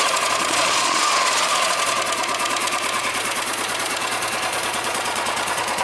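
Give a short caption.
Royal Enfield Classic 350 BS6's fuel-injected single-cylinder engine idling with a rapid, even beat through its chrome exhaust.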